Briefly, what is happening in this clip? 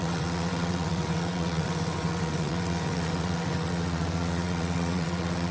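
Ditch Witch SK600 compact loader running steadily under load while its hydraulic flail mower spins and cuts through tall grass, a constant engine hum with a thin whine and a broad hiss above it.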